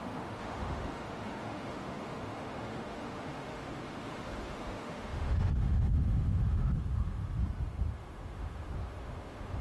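Wind buffeting an outdoor camcorder microphone: a steady hiss, with heavy low rumbling gusts from about five and a half to seven and a half seconds in.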